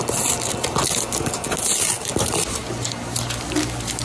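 Plastic-wrapped sandwiches and their paper labels being handled and unpacked from a cardboard box: crinkling, rustling and scattered clicks, with a steady low hum of kitchen equipment underneath.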